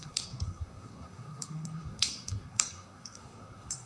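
Rubber band stretched and wound tight around a bundle of gathered mulberry paper, giving a string of small, sharp, irregular snaps and crinkles with a few soft handling thumps.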